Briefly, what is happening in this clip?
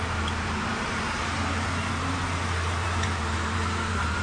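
Caterpillar 320 excavator's diesel engine running steadily under load while it digs and loads a dump truck, with a steady high whine over the low drone.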